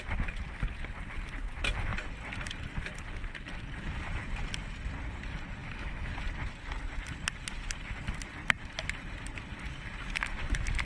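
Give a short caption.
Mountain bike rolling along a dirt trail: a steady rumble of tyres on the ground with frequent clicks and rattles as it goes over bumps.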